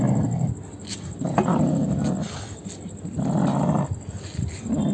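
Dogs growling in bouts of about a second with short pauses between them as they wrestle.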